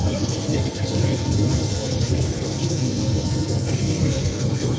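Chicken curry simmering in a kadhai on the stove: a steady, faint bubbling sizzle.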